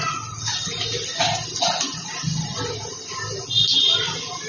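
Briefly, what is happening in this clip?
Moong dal pakoda batter balls deep-frying in hot oil in a kadai: a steady sizzle with scattered sharp crackling pops.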